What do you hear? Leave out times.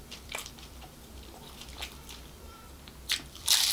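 Close-miked bites into flaky puff pastry.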